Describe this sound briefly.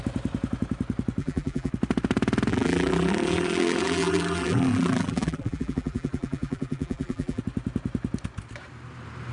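Kawasaki KLR650's 651cc liquid-cooled, carbureted single-cylinder engine idling with an even firing beat through its FMF Powerbomb exhaust.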